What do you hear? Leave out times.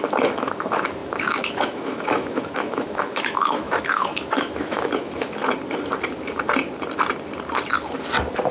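A person chewing white bread spread with Nutella and ice cream: a dense run of wet mouth clicks and small crackles from the crust.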